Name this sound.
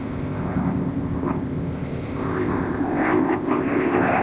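fighter jet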